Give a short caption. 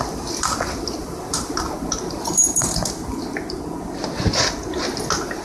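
Keeshond puppy licking and gnawing an ice cube.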